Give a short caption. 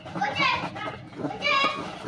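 Wire whisk beating thin batter in a steel bowl, with a run of small ticks and scrapes as the wires hit the bowl.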